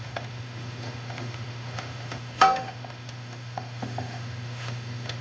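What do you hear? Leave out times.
Hand tools clicking and clinking on metal as the centre screw of a three-jaw hub puller is worked on a Toro 3505-D wheel hub.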